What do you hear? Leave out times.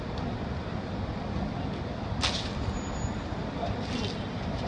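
Steady city road-traffic noise.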